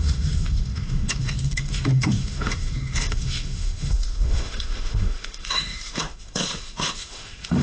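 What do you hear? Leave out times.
Small hand hoe digging and scraping into dry, crumbly soil, with scattered crunches and clicks as soil is broken up and pressed around the planted roots.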